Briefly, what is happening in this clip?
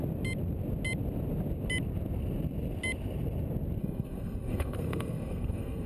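Steady rush of airflow over a camera microphone in paraglider flight, with a variometer's short high beeps coming in runs, the sign that the glider is climbing in lift.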